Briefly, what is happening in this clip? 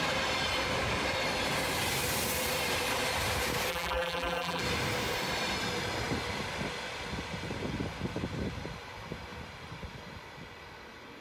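A passenger train hauled by an EP20 electric locomotive passes through at speed.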